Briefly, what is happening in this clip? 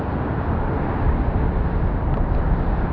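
Jet airliner engine noise: a loud, steady rumbling roar, strongest low down, swelling slightly now and then.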